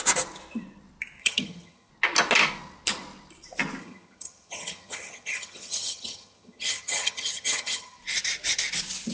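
Felt-tip marker drawing short strokes on folded paper: a string of scratchy squeaks and rubs, the loudest about two and a half seconds in, followed by a sharp click.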